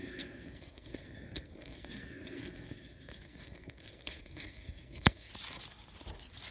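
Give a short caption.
Baseball cards being thumbed through one by one: faint slides and flicks of card stock against card stock.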